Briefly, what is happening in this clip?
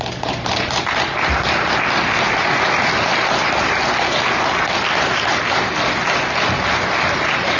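Congregation applauding.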